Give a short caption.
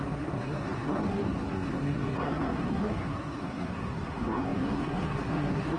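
Lincoln Town Car engine idling steadily, with a few brief knocks scattered through.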